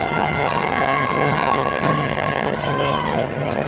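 Several voices shouting and calling out at once from around a rugby sevens pitch, overlapping, with some calls drawn out for a second or more.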